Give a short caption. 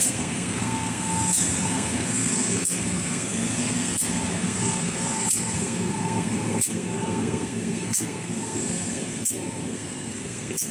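Automatic colour-glue toilet paper rewinder running: a steady mechanical hum and hiss.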